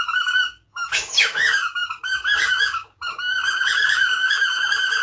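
High-pitched squeaky chatter as the squirrel puppet's voice: a rapidly wavering squeak in three long runs, broken by short pauses about a half and two and a half seconds in, with a quick upward swoop just after the first pause.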